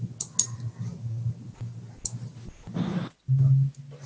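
A few faint clicks at a computer as a screenshot is taken, over a low steady hum, with a short louder low hum near the end.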